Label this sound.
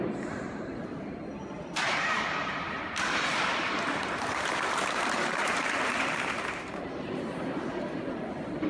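breaking tiles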